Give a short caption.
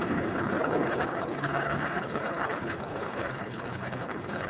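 Wind rushing over the microphone of a moving e-bike, a loud steady rush.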